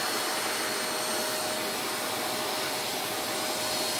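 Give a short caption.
Canister vacuum cleaner running steadily, a loud rush of air over a constant motor whine, as its floor nozzle works over a tile floor.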